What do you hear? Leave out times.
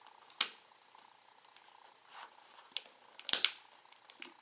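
Sharp little plastic clicks and snaps at irregular intervals from a guitar pick prying at the snap-together plastic case of a SanDisk Sansa Clip MP3 player. The case's retaining clips pop loose and snap back as the pick works along the seam.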